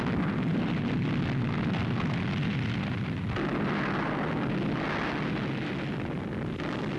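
Volcanic eruption rumble: a dense, continuous rumbling noise with crackling through it. It changes abruptly about three seconds in.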